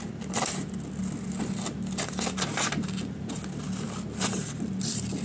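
A sheet of paper being handled, with scattered rustles and light taps and one sharper tap a little over half a second in, over a low steady hum.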